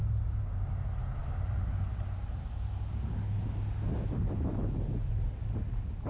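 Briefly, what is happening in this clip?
Steady low rumble of wind on the microphone.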